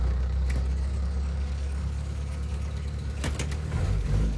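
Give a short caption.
UAZ-469B four-cylinder petrol engine running, heard from inside the cab, revving up and dropping back several times as the vehicle is driven and manoeuvred.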